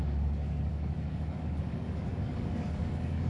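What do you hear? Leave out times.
Scania L94UB Wright Solar single-deck bus heard from inside the passenger saloon, its rear-mounted diesel engine running as the bus drives along.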